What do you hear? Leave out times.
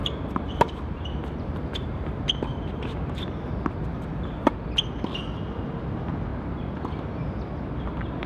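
Tennis balls being hit by rackets and bouncing on the court.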